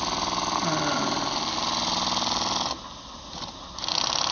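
Microcosm M29 twin-cylinder model steam engine running on steam with a steady, rapid beat. About three seconds in it goes quiet for about a second as the Stephenson reversing gear is thrown over, then picks up again running in reverse.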